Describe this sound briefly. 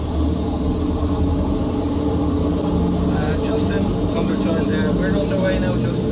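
Powerboat engines running hard under way, heard from inside the wheelhouse as a steady drone that gets louder over the stretch, with faint voices in the background.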